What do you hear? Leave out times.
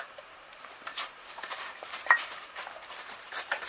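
A cat moving about.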